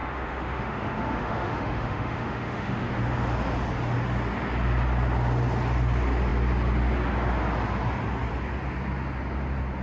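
London double-decker bus pulling away and driving past: a low, steady engine hum with road noise, building to its loudest about halfway through and easing off near the end.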